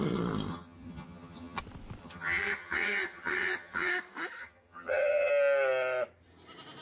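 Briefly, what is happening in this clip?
A run of different farm animal calls one after another.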